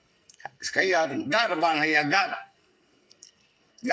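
A man's voice saying one phrase of about two seconds, with a few faint clicks just before it.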